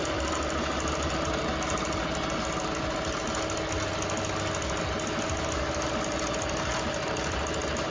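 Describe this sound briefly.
Bernina Q24 longarm quilting machine running and stitching free-motion: a steady motor hum under fast, even needle stitching.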